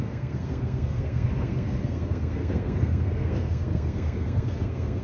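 Steady low rumble of street traffic, a vehicle engine running close by.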